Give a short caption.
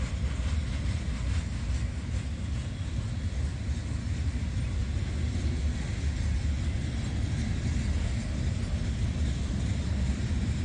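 Freight train rolling past, a steady loud low rumble of its cars on the rails.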